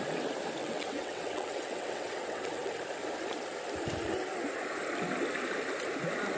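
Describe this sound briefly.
Fast-flowing river water running steadily over rocks.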